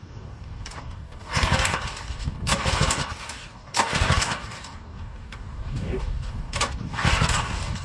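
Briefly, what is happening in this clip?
Small single-cylinder gasoline engine on a pressure washer being pull-started over and over, about a dozen quick yanks of the recoil cord in groups. The engine turns over on each pull but does not keep running: it has not yet fired up after sitting for years with old fuel and a freshly cleaned carburettor.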